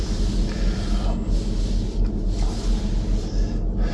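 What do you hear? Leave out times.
Steady low rumble inside a car cabin, with a faint voice murmuring now and then.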